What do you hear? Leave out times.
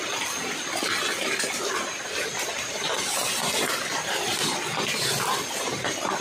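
Steady rush of a fast, flood-swollen river, with scattered small clicks and rustles throughout.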